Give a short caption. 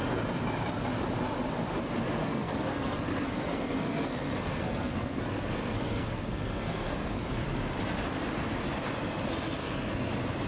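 Double-stack container cars of a freight train rolling steadily past close by: a continuous rumble of wheels on rail with scattered clicks.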